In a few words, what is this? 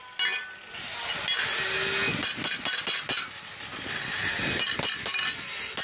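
hammer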